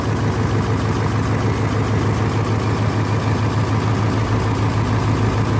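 Hino F21C V8 diesel engine of a crawler rotary tiller running steadily, a low, even drone.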